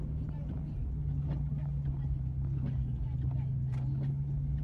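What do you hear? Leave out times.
Car engine and road noise heard from inside the cabin while driving slowly on wet pavement.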